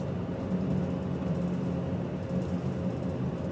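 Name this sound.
bus engine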